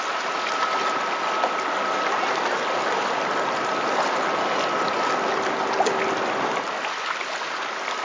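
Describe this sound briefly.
Shoreside river ambience: a steady hiss of water lapping and wind.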